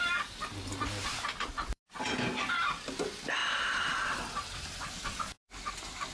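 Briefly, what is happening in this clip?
Chickens clucking in short, scattered calls.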